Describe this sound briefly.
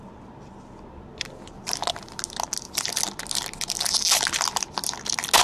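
Foil wrapper of a Panini Chronicles baseball card pack being torn open and crinkled by hand.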